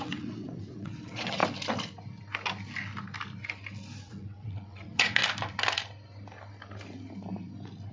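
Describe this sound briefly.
Toy cars and plastic toy trucks clicking and knocking against each other and rattling among foam balls, in scattered sharp clicks and short rattles.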